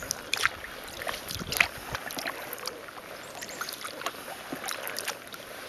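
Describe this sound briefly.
Kayak paddle dipping and pulling through calm water, with drips and small splashes off the blades as many quick, irregular ticks.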